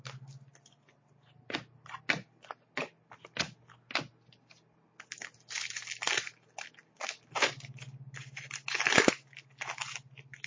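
A stack of 2008-09 Upper Deck SPx hockey trading cards being flipped and shuffled by hand: a quick run of sharp card snaps and clicks, with a couple of longer rustles about five and nine seconds in. A faint low hum sits underneath at times.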